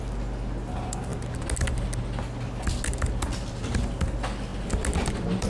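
Typing on a computer keyboard: irregular, spaced-out keystrokes, with a faint steady low hum underneath.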